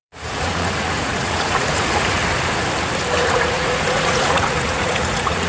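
Small waves lapping onto the shore in shallow water, a steady wash of water. A faint steady tone joins about two and a half seconds in.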